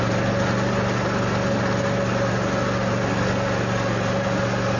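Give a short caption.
Cub Cadet RZT riding mower's engine running steadily at an even speed while the mower drives across the lawn.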